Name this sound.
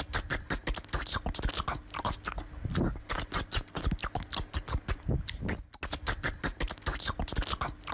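dog claws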